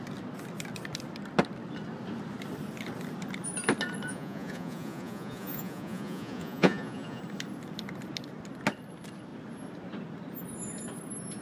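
Steady city-street traffic noise with scattered sharp clicks and knocks, about five loud ones and many faint ones, from spray-paint cans and paper being handled on a metal folding table. Brief high squeaks come near the end.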